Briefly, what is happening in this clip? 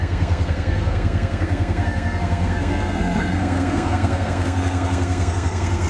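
Diesel freight train passing close.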